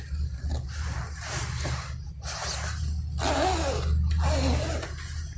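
Rustling and swishing of a polyester sleeping bag's fabric as it is handled and pulled about, with irregular swishes over a steady low hum.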